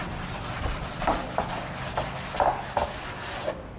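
Chalkboard eraser rubbed back and forth across a wooden blackboard, wiping off chalk, with a few sharper strokes along the way. The rubbing stops shortly before the end.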